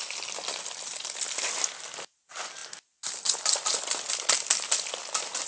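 Dried sesame stalks being threshed by tapping the bundle with an agricultural pipe: a dense crackle of small ticks as the dry pods and stalks rattle and sesame seeds patter onto a plastic tarp. The sound cuts out twice briefly a little under halfway through.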